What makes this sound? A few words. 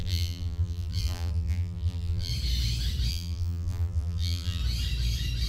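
animal calls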